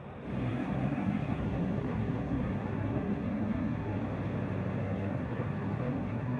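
Heavy machinery engine running steadily with a low drone, coming in less than half a second in and easing off near the end.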